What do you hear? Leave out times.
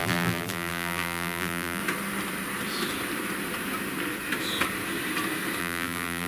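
H0-scale model trams running on the layout: the small electric drive motors and wheels on the track make a steady running sound with frequent short clicks over rail joints and points.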